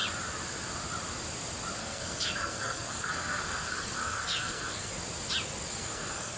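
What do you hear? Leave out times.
Dusk countryside chorus of calling birds and insects.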